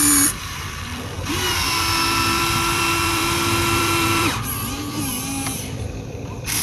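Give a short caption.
Electric motors of a Huina 1593 RC excavator whining in repeated short runs as the boom, arm and bucket move, each run starting and stopping abruptly, some holding one steady pitch.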